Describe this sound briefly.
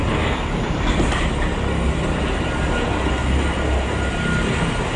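Steady low rumble and hiss of ambient machinery noise in an airport jet bridge, with a faint steady whine in the background.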